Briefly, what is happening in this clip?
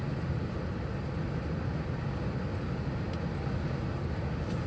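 Steady rumble and rush of a OUIGO TGV high-speed train running at speed, heard inside the passenger car: wheel and track roar with air noise, unbroken and even throughout.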